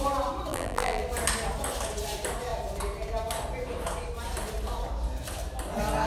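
Table tennis ball clicking sharply off rubber paddles and the table, an irregular series of hits, with voices talking underneath.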